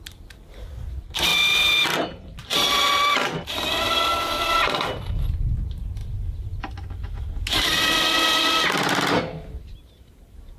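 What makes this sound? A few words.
cordless drill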